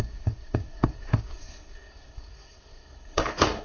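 Ink pad tapped repeatedly onto the rubber face of a large wood-mounted stamp to ink it: about six quick knocks, roughly four a second, then two sharper knocks close together near the end.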